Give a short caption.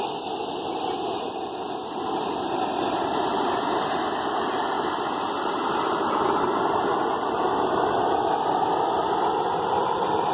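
Homemade turbocharger jet engine, built from a Schwitzer S300 truck turbocharger, running steadily.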